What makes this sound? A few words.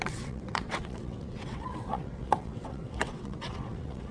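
scissors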